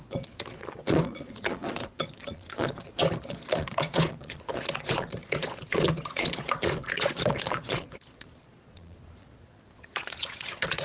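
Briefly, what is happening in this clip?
Hands squishing and kneading slime, giving rapid wet clicks and pops.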